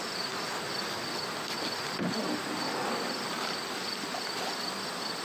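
Steady high-pitched chirring of crickets, with a single sharp knock about two seconds in.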